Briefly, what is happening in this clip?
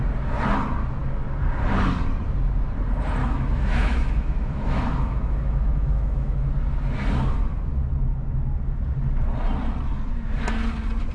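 Car driving at highway speed: a steady low rumble of engine and tyres on the road.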